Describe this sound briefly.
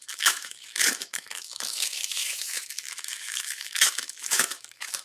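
Trading-card pack wrappers crinkling and tearing as Topps Stadium Club Chrome packs are opened one after another, mixed with quick clicks of cards being handled.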